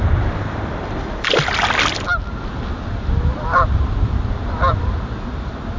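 A short splash of water about one and a half seconds in, the bass being released back into the lake, followed by geese honking, a few short calls about a second apart.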